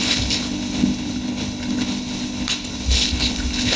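Sheet of paper being folded in half and creased by hand on a wooden table: soft rustling, with one sharp click a little under three seconds in.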